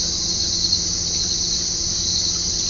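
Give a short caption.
Crickets chirping in a steady, fast, high-pitched night chorus.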